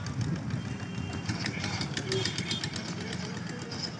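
Street hubbub of waiting traffic: a murmur of many voices over idling motorcycle and auto-rickshaw engines, with scattered small clicks and rattles.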